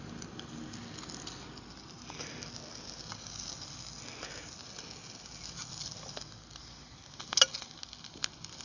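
Burger patty sizzling in a carbon-steel pan, a steady hiss with small crackles, and one sharp click about three-quarters of the way through.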